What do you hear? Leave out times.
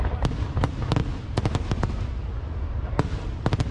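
Fireworks display: many sharp bangs and crackling pops in quick, irregular clusters over a continuous low rumble.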